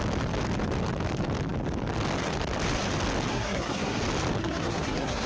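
Wind buffeting the microphone of a moving vehicle, loud and gusty, over a steady low rumble of engine and tyres.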